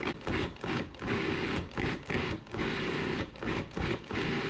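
Countertop food processor run in short pulses, its motor starting and stopping repeatedly with one longer run in the middle, the blade chopping garlic, scallions, shallots and ginger into fine bits.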